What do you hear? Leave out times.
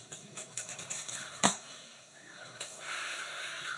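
Plastic shrink-wrap on a MacBook Pro box being cut and pulled open.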